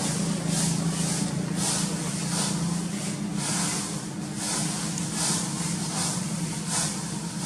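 Outdoor ambience: a high hiss that swells and fades about twice a second, over a steady low hum.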